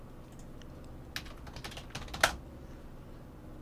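A few light clicks from a computer being worked by hand, bunched between about one and a half and two and a half seconds in, the last one the sharpest.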